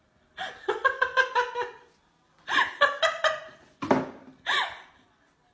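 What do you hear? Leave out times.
A person laughing in several short bursts of quick, pulsing 'ha-ha' sounds.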